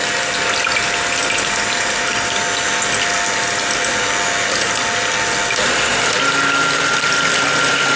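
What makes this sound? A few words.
hand mixer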